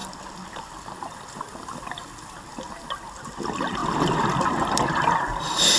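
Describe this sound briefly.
Scuba diver breathing through a regulator underwater.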